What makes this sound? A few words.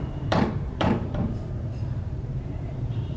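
knocking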